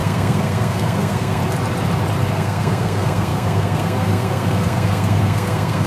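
Ground pork and onion frying steadily in a nonstick pan, a continuous sizzle as the meat cooks in its own released juices while a wooden spatula stirs it.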